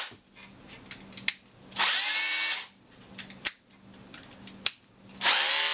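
Makita DHR202 18 V cordless rotary hammer test-run with no load after reassembly: short trigger pulls, the motor spinning up with a rising whine and winding down, about two seconds in and again near the end. A few sharp clicks come in the gaps between runs.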